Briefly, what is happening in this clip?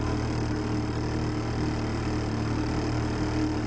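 1937 Sears Waterwitch 2.5 hp two-stroke outboard motor running steadily under way, driving the boat, with water churning in its wake.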